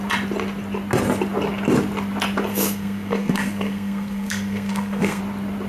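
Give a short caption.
Close-up eating sounds: a person chewing rice and chicken eaten by hand, with wet mouth smacks and scattered sharp clicks at irregular intervals, over a steady low hum.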